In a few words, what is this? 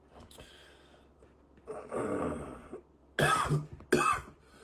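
cough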